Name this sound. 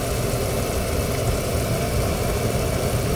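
hum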